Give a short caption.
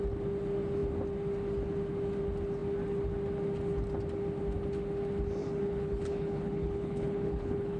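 Steady cabin noise inside an Airbus A320-232 taxiing on its IAE V2500 engines at idle: a constant low rumble with one steady hum held over it.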